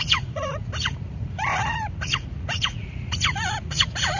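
Young macaque crying: a rapid run of shrill squeals and wavering cries, about two a second, some sliding down in pitch.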